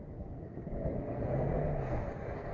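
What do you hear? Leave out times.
An off-road 4x4's engine revs as it drives into a pond.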